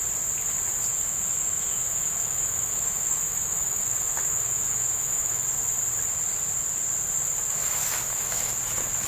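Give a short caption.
Insects chirring in a steady high-pitched drone.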